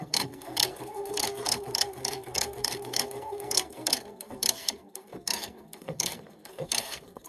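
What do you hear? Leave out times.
Pfaff creative icon embroidery machine stitching with its creative Ribbon Embroidery Attachment.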